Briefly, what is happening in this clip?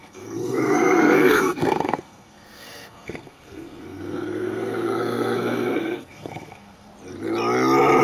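Lynx calling: a series of long, drawn-out yowls.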